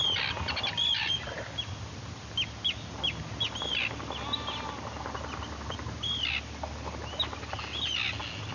Sat on the rocks outside Nesbister Böd, Whiteness, Shetland Islands, UK - Listening to terns, wind, sheep and otters outside the camping böd
The böd at Nesbister is in a truly beautiful situation, a fifteen minute walk from where you can dump a car, perched at the edge of the water, at the end of a small, rocky peninsula. There is a chemical toilet and a cold tap there, and it's an old fishing hut. People who have stayed there in the past have adorned the ledge of the small window with great beach finds; bones, shells, pretty stones, pieces of glass worn smooth by the sea, and driftwood. There is a small stove which you can burn peat in, and I set the fire up, ate a simple dinner of cheese and rice cakes, then ventured out onto the rocks to listen to everything around me. Terns are the loudest thing in the evening by Nesbister, but the sheep who graze all around the peninsula were doing their evening time greetings, and the otters who live on a tiny island quite near to the böd were shyly going for their swims.